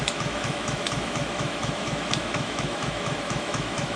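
A Chinese 5 kW diesel parking heater running at full: a rhythmic low pulsing with a steady hum, and the fuel pump ticking evenly several times a second.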